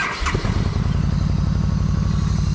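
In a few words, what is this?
motorcycle engine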